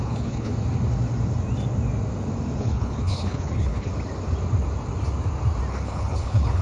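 Outdoor road ambience: a steady low rumble of vehicle engines running, with a few faint clicks.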